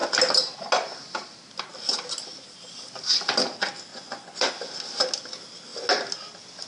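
Scattered small clicks, taps and rustles of hands handling power cords, multimeter probe leads and a hose fitting, with a few sharper knocks.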